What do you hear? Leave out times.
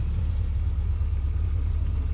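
1978 Datsun 210 driving past with a steady low engine rumble.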